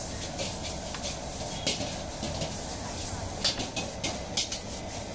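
Metal spatula and ladle clanking and scraping against an iron wok as noodles are stir-fried, in irregular sharp strikes over the steady rush of a high-flame gas burner.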